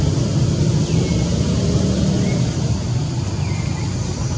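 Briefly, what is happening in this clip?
A low, steady rumble, like a motor running, that slowly fades, with a few faint short high chirps.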